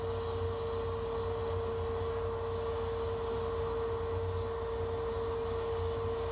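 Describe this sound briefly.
Laser cutter running while it cuts a sheet of wood: a steady machine drone with a constant mid-pitched hum over a low rumble and an airy hiss.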